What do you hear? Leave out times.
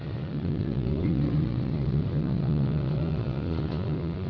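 Steady low rumble of street traffic and running engines, with no sharp knocks or clicks.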